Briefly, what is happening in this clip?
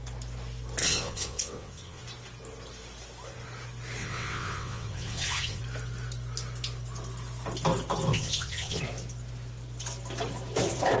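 Water running and dripping from a condensing boiler's PVC condensate drain loop into a cup.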